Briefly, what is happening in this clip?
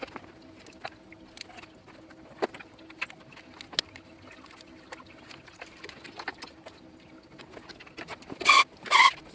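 Hand-held power tool unbolting parts in a car's engine bay.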